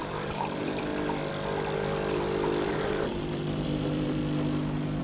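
Gaggia Anima Prestige bean-to-cup machine's pump humming steadily as it pushes descaling solution through the machine during the Calc Clean cycle. The hum grows slightly louder, and its tone changes about three and a half seconds in.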